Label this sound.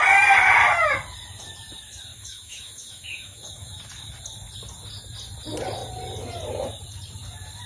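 rooster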